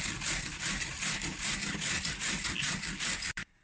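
Cabbage being shredded on a wooden hand cabbage shredder: a quick, even run of scraping strokes as the cabbage is pushed back and forth over the blades. The sound cuts off abruptly about three and a half seconds in.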